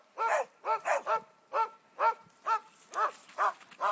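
A dog barking in a steady, even rhythm, about two to three barks a second.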